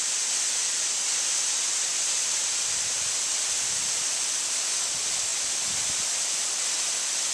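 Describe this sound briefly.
Thin waterfall spilling over a rock ledge and splashing onto stone below, heard close up: a loud, steady hiss of falling water.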